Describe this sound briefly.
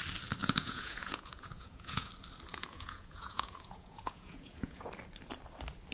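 Freeze-dried strawberries being bitten and chewed: dry, brittle crunching in irregular clusters of crackles.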